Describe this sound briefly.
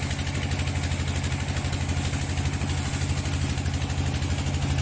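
Horizontal bandsaw mill running steadily while its band blade rips lengthwise through a log, a continuous machine hum under the hiss of the cut.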